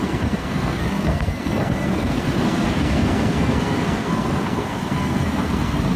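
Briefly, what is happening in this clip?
Navy MH-60S Seahawk helicopter hovering, heard from aboard: loud, steady rotor and twin turboshaft engine noise with a constant high whine running through it.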